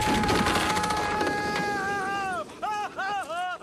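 A wooden catapult is fired, a sudden loud crash and rush of noise, as a man in its seat is flung into the air with one long held scream that falls away after about two and a half seconds, followed by a string of short yells.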